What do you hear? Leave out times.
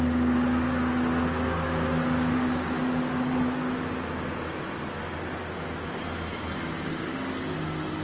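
A steady mechanical hum under a rush of noise, with a few low held tones that shift now and then.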